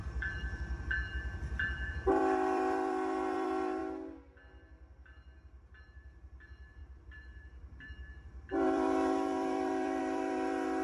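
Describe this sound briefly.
CSX diesel locomotive's air horn sounding for a grade crossing.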